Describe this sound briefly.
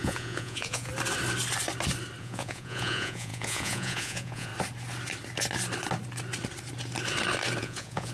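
Pokémon booster pack being torn open by hand.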